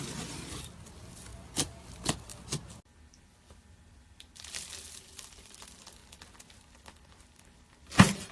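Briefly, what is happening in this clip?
Hands squeezing and stretching glitter slime, making irregular sticky crackles, clicks and pops.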